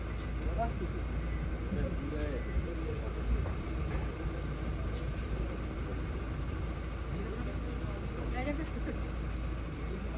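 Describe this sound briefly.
Indistinct conversation among several people over a steady low rumble, with a few brief clicks.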